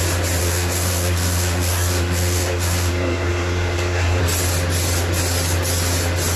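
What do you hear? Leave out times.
Rust-Oleum Peel Coat aerosol can spraying: a hiss in long passes, broken by several short pauses.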